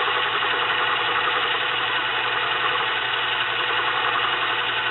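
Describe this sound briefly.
Small metal lathe running steadily while turning down a steel shaft, the motor and spinning chuck making a continuous machine noise that swells a little in pitch now and then.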